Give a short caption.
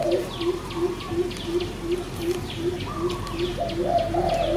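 Wild birds calling.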